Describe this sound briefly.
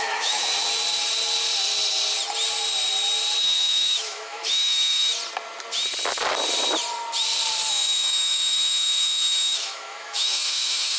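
Neiko corded electric drill spinning a sanding disc against a wooden bowl turning on a lathe, an 80-grit pass to work out tool tear-out: a steady motor whine with a sanding hiss.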